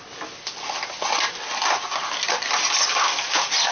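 Paper Christmas cracker being handled just after it has been pulled open: soft, irregular paper rustling and crinkling with small ticks, starting about half a second in.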